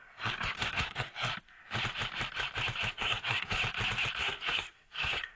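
Airsoft electric rifle firing full-auto in three bursts: a burst of about a second, a long one of about three seconds, then a short one, each a rapid even string of shots.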